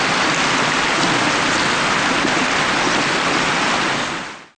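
Steady rushing of a mountain creek, fading out to silence about four and a half seconds in.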